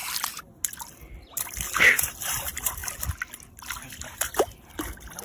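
A toddler's hands slapping and scooping shallow lake water, making irregular splashes and sloshes, with the loudest burst a little over one and a half seconds in.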